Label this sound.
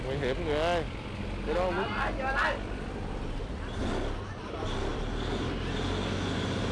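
boat engine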